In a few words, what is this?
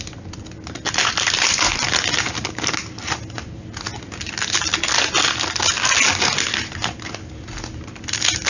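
card pack wrapper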